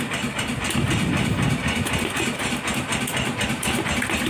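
An engine running steadily on a small fishing boat, giving a low, even hum, with a few short clicks and knocks from the handline being worked over the side.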